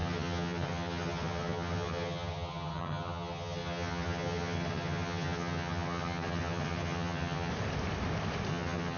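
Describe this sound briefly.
Walt Disney World Mark VI monorail running along its concrete beamway: a steady rushing hiss with a faint low hum.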